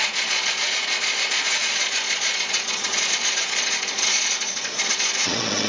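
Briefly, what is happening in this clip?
Metal lathe running while it cuts hard steel, with steady machine noise throughout. First a solid carbide drill boring through the bar.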